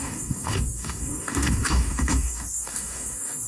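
Handling noise from a handheld phone being moved about: rustling with a few light clicks and knocks, the sharpest about two seconds in.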